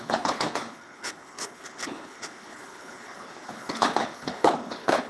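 Unitree Go2 robot dog's feet tapping on a hardwood floor as it steps through a dance routine: a quick cluster of taps in the first second, then a pause, then a busier run of taps from about four seconds in, over a faint steady hiss.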